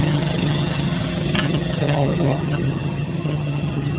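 A motor engine running at a steady idle, a low pulsing hum, with a short burst of a person's voice about two seconds in and a sharp click shortly before it.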